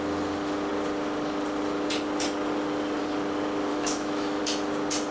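Steady room hum with a constant pitch and a hiss under it, with about five short, sharp ticks starting about one and a half seconds in.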